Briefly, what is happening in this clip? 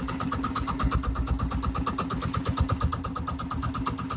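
Engine of a motorized outrigger fishing boat running steadily under way, a fast even beat with an unchanging drone.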